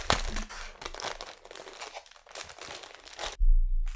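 Clear plastic packaging bag crinkling and rustling as a fabric pouch is pulled out of it. Near the end the crinkling stops and a dull low thump follows.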